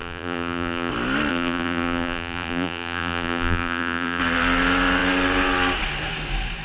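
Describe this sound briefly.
Husqvarna TC 250 four-stroke single-cylinder motocross engine heard from onboard, revving up and dropping back again and again as the rider accelerates, shifts and rolls off through the track, over a steady rush of wind.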